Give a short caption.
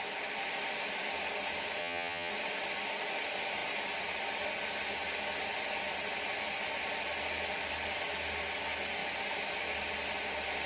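Dyson V7 stick vacuum's motor running steadily on maximum power, a rush of air with a high whine, as it draws air through its aluminium extension wand into an airflow test box.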